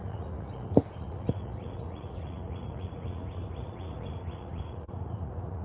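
Outdoor ambience: a steady low hum with a fast, high run of short repeated chirps, about six a second, from about a second in until near the end. Two sharp clicks stand out about half a second in and half a second later.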